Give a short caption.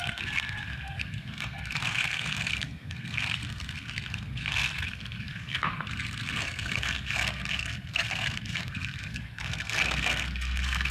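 Thin plastic food-handling gloves crinkling and rustling in irregular little crackles while hands split and stuff a soft rice cake.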